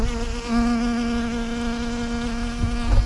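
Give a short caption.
Honeybee buzzing as it hovers around a poppy flower.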